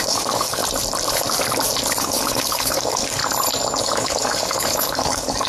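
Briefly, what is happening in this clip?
Beef and potato curry simmering in a metal pot.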